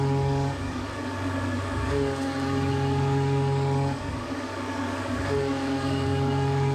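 Tormach 770M CNC mill's spindle and end mill roughing a pocket in 6061 aluminum: a steady machine whine with cutting noise beneath. It comes in passes, with the tone and level dipping briefly about every two to three seconds as the tool changes path.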